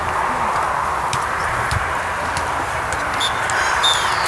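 Outdoor ambience at a youth football match: a steady noisy hiss with scattered sharp knocks, and a few faint short high chirps near the end.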